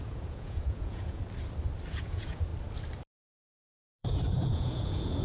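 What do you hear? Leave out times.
Trail-camera outdoor audio.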